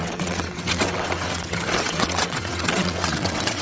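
Crumpled brown kraft packing paper being unfolded and shaken out by hand, crinkling and rustling in a dense run of irregular crackles.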